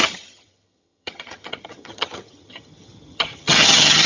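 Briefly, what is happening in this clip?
Impact wrench hammering on the wheel nuts of a bus's rear wheel, loosening them.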